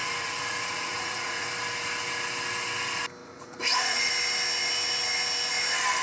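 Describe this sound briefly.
Drill press running as a bit drills a hole in a bent metal mounting tab.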